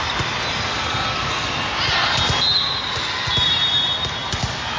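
Volleyballs being hit and bouncing in a large hall: several sharp smacks from about two seconds in and again near the end, over steady crowd chatter, with brief high whistle tones in between.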